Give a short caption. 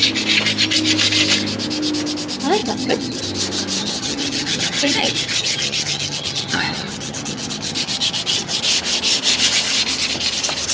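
Sandpaper worked by hand over the epoxy-coated aluminium leg of an SD20 sail drive, in quick back-and-forth rasping strokes. The sanding knocks down runs and nodules in the coating before the final coat.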